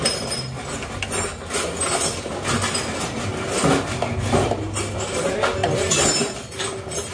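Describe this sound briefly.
Metal scraping and clinking as a thin flat tool pries along the seam of a sheet-metal engine valve cover, working loose the inner baffle plate that houses the PCV breather. Irregular sharp clicks and scrapes.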